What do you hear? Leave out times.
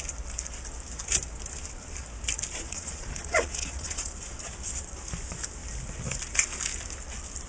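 Blue-nose pit bull puppies eating from a plastic bowl: faint chewing and lapping with small scattered clicks of food, teeth and paws against the bowl and floor.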